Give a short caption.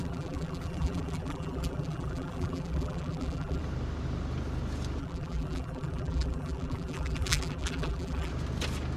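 Car engine idling while stopped in traffic: a steady low hum, with a few short sharp clicks.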